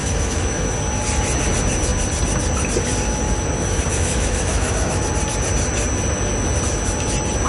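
Molded diatomaceous earth pieces being sanded by hand with sandpaper: a soft, continuous run of quick rubbing and scraping strokes.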